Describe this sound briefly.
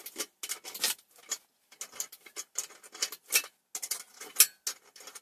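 Irregular clicks, taps and scrapes of hands and tools working on an old washing-machine motor fixed to a homemade wood lathe.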